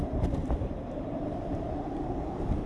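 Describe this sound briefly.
Road rumble and wind noise inside a moving car.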